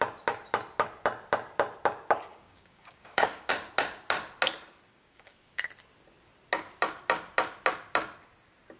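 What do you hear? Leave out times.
Wooden mallet driving a wood chisel into a timber board to cut a joint.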